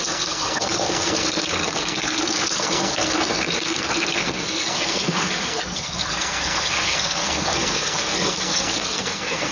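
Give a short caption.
Water sloshing and splashing in a stainless steel bowl as gloved hands swish and squeeze a T-shirt in it, rinsing the bleach out.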